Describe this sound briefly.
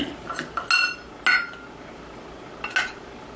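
Metal spoon clinking against a glass jar and a stainless steel measuring cup while scooping flour: a series of sharp, ringing clinks at uneven intervals, about seven in all.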